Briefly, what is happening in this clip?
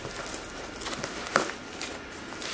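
Knife cutting open a plastic-wrapped cardboard parcel: irregular sharp clicks and taps as the blade pierces and slits the wrapping and tape.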